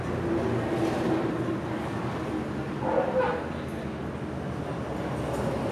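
Loud, steady rumble of a passing vehicle, with a short, sharp louder sound about two and a half seconds in.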